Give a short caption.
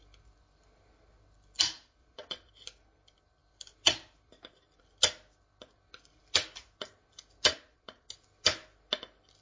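Tile snips nibbling a thin sliver off the edge of a wall tile.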